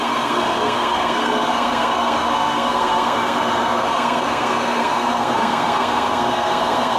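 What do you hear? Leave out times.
Electric motor of a fish grinder running steadily with a hum, grinding fish into chum.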